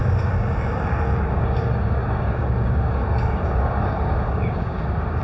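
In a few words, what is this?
ambient noise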